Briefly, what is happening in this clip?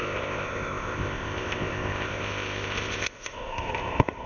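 MD 520N NOTAR helicopter's turbine and main rotor heard from a distance as a steady drone, slowly growing louder as it hovers closer.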